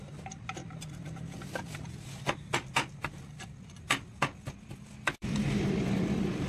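Sharp clicks and knocks from a metal motorcycle clutch cover being pressed and seated onto the crankcase, over a steady low engine hum. The clicks come in a cluster in the middle. After a sudden break near the end the hum is louder.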